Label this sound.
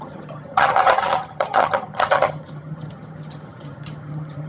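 tools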